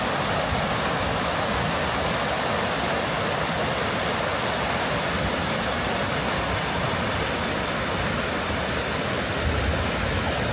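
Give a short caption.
Steady rush of flowing water from a mountain stream, an even hiss with no breaks.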